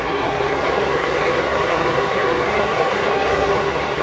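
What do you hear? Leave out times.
Volvo B12B bus's 12-litre inline-six diesel (DH12E) idling steadily while parked.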